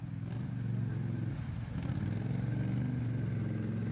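Polaris 850 Touring ATV's twin-cylinder engine running under throttle at a fairly steady pitch as the quad wades through a creek, with water splashing around the wheels.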